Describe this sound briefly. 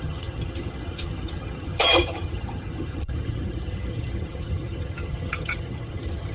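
Metal tongs clinking and tapping against ceramic plates as fried dumplings are picked up and moved: scattered sharp clinks.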